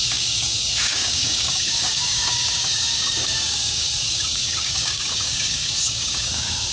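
Distilled water trickling as it is poured into the drained radiator through the open filler neck, filling it for a flush.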